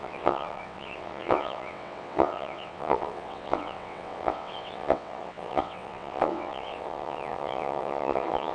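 Wood being chopped by hand: about ten sharp blows at irregular intervals of roughly half a second to a second, then a pause and two quick blows near the end. Birds chirp faintly throughout.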